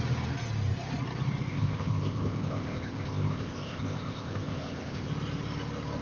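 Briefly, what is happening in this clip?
Auto-rickshaw engine running at road speed, heard from inside the cab as a steady low drone with road noise.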